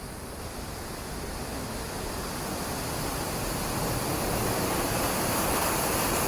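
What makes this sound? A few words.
waterfall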